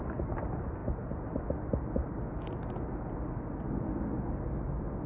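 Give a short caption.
Steady low rumble of an explosive-triggered powder avalanche pouring down a mountainside.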